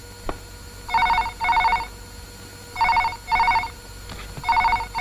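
Desk telephone ringing in a double-ring pattern, three pairs of rings, with a couple of sharp clicks just before the first ring.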